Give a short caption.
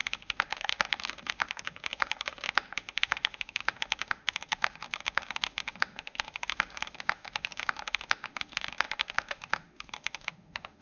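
Fast typing on a Class80 custom mechanical keyboard: a continuous stream of quick keystroke clicks.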